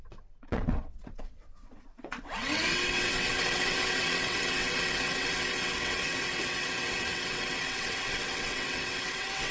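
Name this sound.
shop vacuum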